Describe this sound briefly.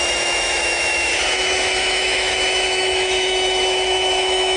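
Electric router with a 1/2-inch cove bit running at full speed, cutting a cove finger pull along the edge of a pine drawer front: a steady high whine with cutting noise.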